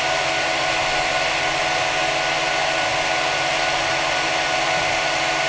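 A 3D printer running, its cooling fans giving a steady whir: an even hiss with a constant hum and a few steady tones.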